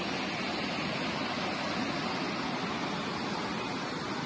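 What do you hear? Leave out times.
Muddy floodwater pouring over an overflowing dam spillway and churning below it.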